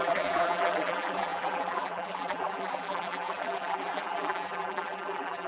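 Steady noise of a large crowd, loud and dense, easing slightly over the seconds.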